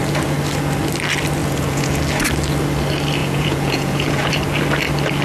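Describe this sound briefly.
Close-miked biting and chewing of charcoal-dough pizza crust, with scattered crunches and wet mouth clicks over a steady low hum.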